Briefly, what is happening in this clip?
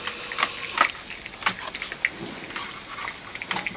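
Several domestic cats eating wet food of fish and cottage cheese with milk from plates. The sound is irregular wet smacking, lapping and chewing clicks.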